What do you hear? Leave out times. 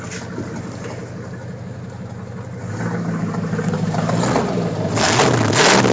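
The 454 big-block V8 of a 1983 GMC K3500, breathing through Cherry Bomb mufflers, idles with a few mild swells.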